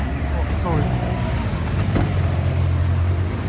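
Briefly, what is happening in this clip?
Cars of a motorcade driving past on a city street, a steady low engine and tyre rumble, with voices over it, as heard on a phone recording.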